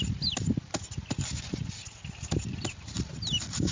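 Machete blade chopping and scraping into hard, dry soil, cutting a narrow trench: a run of irregular dull knocks and scrapes with a few sharp clicks.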